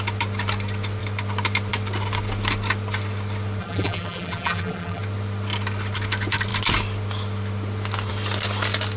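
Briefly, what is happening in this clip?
Small clicks and taps of hands working among the lamp holders of an open radio chassis while small bulbs are fitted.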